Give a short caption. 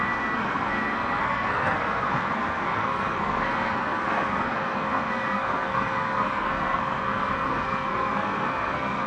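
Tobu 30000 series electric train running at steady speed, heard from inside the car: continuous rolling noise with thin steady whines from the traction equipment that fade and return at different pitches.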